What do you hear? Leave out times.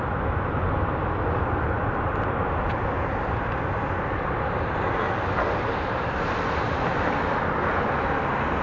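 Airbus A380 airliner's four Rolls-Royce Trent 900 jet engines running as it rolls along the runway: a steady, even jet noise that holds its level throughout.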